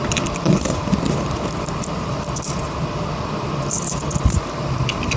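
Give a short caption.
Plastic Lego bricks clicking and knocking as a Lego combination safe is handled and opened, with small metal objects jingling.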